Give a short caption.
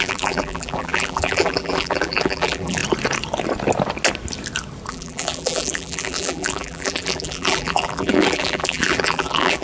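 Close-miked eating sounds.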